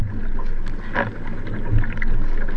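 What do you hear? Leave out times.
Sprint racing kayak (Nelo Vanquish) paddled hard: the paddle blades splash into the water stroke after stroke in a steady rhythm, over continuous rushing water.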